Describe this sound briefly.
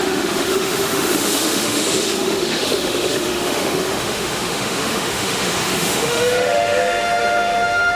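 Narrow-gauge steam train, double-headed by an NGG16 Garratt and 12A, approaching and crossing a bridge.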